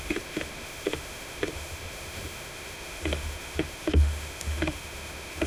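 Irregular light taps and dull knocks on a concrete bird table close to the camera, typical of small birds landing and pecking at bread. The loudest knocks come about four seconds in and again near the end.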